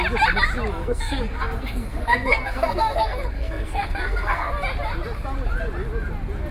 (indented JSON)
{
  "title": "People's Square park, Huangpu District - walking in the park",
  "date": "2013-11-23 16:53:00",
  "description": "walking in the park, Toward the exit of the park, Binaural recording, Zoom H6+ Soundman OKM II",
  "latitude": "31.23",
  "longitude": "121.47",
  "altitude": "11",
  "timezone": "Asia/Shanghai"
}